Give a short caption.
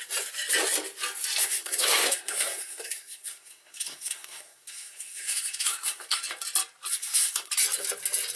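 Metal clinking, knocking and scraping of a wire heating coil and its wrapped former being handled and fitted into the metal can that forms the body of a homemade muffle furnace; irregular knocks and rattles throughout.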